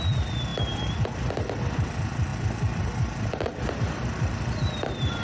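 Aerial fireworks going off in a continuous run of low booms, with sharp cracks scattered through. A high whistle falls slightly in pitch near the start and again near the end.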